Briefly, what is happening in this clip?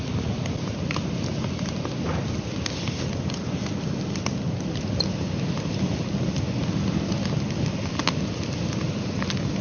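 Wood campfire burning.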